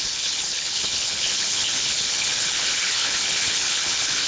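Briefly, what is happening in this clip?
Stuffed brinjals frying in hot oil in a small pan, a steady sizzle.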